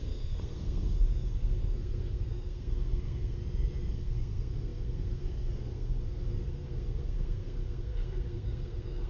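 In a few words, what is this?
RC airplane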